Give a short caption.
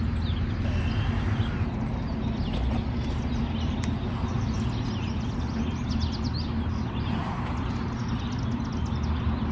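Outdoor ambience: a steady low rumble with faint scattered bird chirps.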